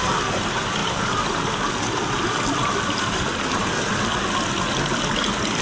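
River water flowing and trickling, a steady, even rush.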